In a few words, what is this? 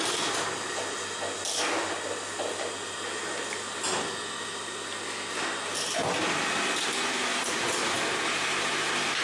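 honey extractor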